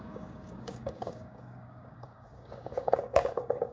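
Small clicks and rattles of metal parts against plastic as the surface cleaner's center hub and spray bar are tightened back together by hand, with a few single clicks and then a quick run of clicks about three seconds in.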